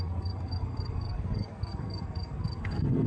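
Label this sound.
insect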